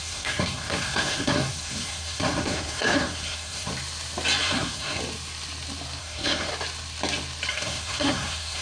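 Metal spoon scraping and clinking against a metal pot while stirring onions, peas and carrots frying in butter and oil, with a faint sizzle underneath. The strokes are irregular, several a second, and the sharpest clink comes about three seconds in.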